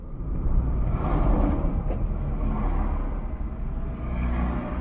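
Car driving along a street, its engine and tyre noise a steady low rumble heard from inside the cabin through a dashcam, starting abruptly just after the start.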